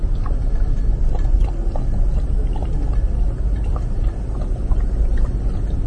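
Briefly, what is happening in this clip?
A dog eating from a stainless steel bowl close by: scattered small clicks and crunches over a steady low background rumble.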